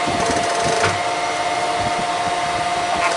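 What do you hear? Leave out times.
Industrial sewing machine running with a steady motor hum and a constant whine, with soft irregular knocks underneath, as it stitches a metal zipper and fly placket onto denim with a zipper foot.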